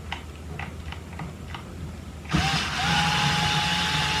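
A few faint clicks, then about two and a half seconds in a cordless drill/driver starts and runs with a steady whine, backing a screw out of a guitar pickguard.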